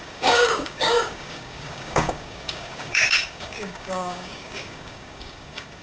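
A training clicker clicked a little over two and a half seconds in: one sharp press-and-release double click. In clicker training, the click marks the horse's correct behaviour, and a food reward follows.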